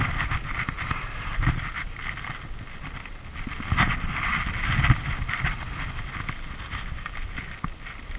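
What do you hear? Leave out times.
Skis hissing and scraping over snow through mogul turns, with wind rushing over the camera microphone. The noise swells and fades in uneven surges.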